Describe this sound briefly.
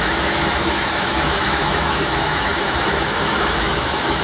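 Bathtub faucet running a steady stream of water into a plastic bucket, splashing as the bucket fills.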